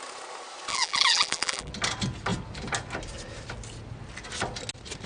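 Hand tools working the bolts of a rear brake caliper: a brief metallic squeak about a second in, then a run of light metallic clicks and ticks.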